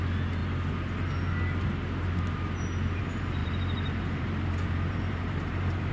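Steady outdoor background hum, low and even, with a few faint bird chirps now and then.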